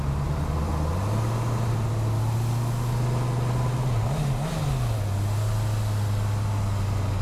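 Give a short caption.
Honda CB650R's inline-four engine running under way, its pitch rising and falling with the throttle.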